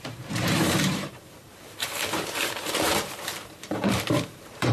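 A wooden drawer being pulled open, then rustling and handling noises as a hand reaches in among crumpled newspaper, ending in one sharp click about four and a half seconds in, the loudest sound.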